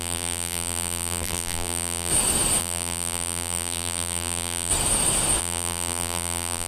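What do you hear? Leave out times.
Steady high-pitched chorus of crickets, with scattered short bird chirps and a few sharp clicks.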